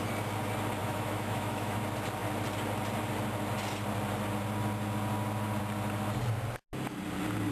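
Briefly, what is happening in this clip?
Ford Mustang engine running.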